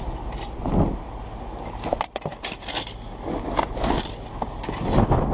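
Irregular knocks, scrapes and clatter of hard objects, with a cluster of sharp knocks a little over one and a half seconds in, over a steady low rumble.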